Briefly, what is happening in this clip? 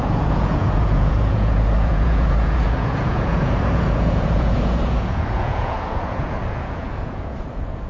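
Road traffic.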